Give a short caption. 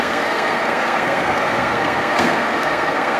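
Seagrave fire engine's diesel idling in the open firehouse bay.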